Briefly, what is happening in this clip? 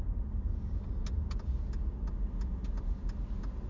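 Car driving on city streets, heard from inside the cabin: a steady low rumble of engine and tyres.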